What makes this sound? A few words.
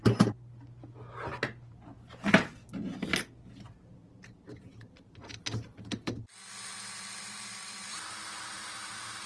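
drill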